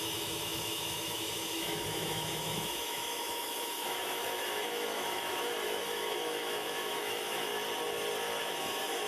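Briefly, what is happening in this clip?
Tormach PCNC 1100 CNC mill rough-milling a pocket in a steel block: a steady spindle whine and cutting noise, with coolant spraying onto the cutter.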